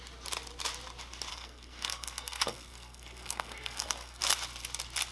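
Crinkling of a thin clear plastic bag of foam beads as it is squeezed and tipped to pour the beads out, a steady run of irregular sharp crackles.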